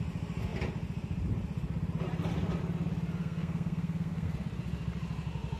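Small commuter motorcycle engine idling with a steady, fast low putter, the bike held at the top of a steep, loose stony slope. A couple of brief clatters come about one second and about two and a half seconds in.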